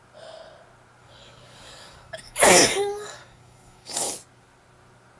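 A woman sneezing once, loud and sudden, about two and a half seconds in, after a few short breaths in. A shorter, quieter breathy burst follows about a second and a half later.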